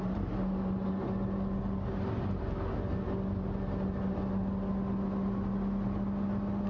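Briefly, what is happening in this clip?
Car engine and tyre and road noise heard inside a BMW M2's cabin while cruising at highway speed.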